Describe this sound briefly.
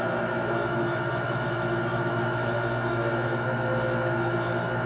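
Steady background hum: several constant tones over an even hiss, unchanging throughout.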